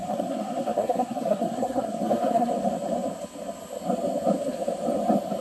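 Small handheld USB fan running, blowing air into the lower hole of a burning log stove to fan the kindling: a faint steady whir with a light rush of air.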